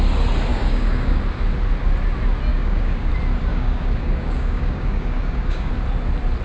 Taipei City, Taiwan - soundwalk
Traffic Sound, Noon break a lot of people walking in the road ready meal, Walking in the streets, Various shops sound, Construction noise